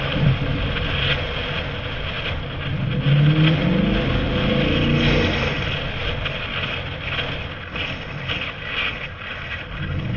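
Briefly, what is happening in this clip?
Chevy Avalanche V8 with a Flowmaster exhaust revving up as the truck accelerates through soft sand, with three throttle pushes.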